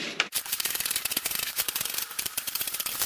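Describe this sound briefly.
Scissors cutting through a paper sewing pattern: separate snips and paper rustles.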